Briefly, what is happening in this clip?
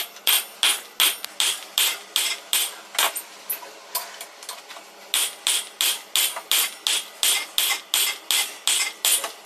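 Hand hammer forging a piece of suspension coil spring steel.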